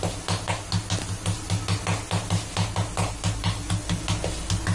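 Palms patting a ball of bajra (pearl millet) dough flat into a bhakri on a floured counter: a quick, even rhythm of soft slaps, about four a second.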